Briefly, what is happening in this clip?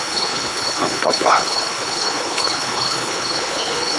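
Insects chirping in a steady evening chorus.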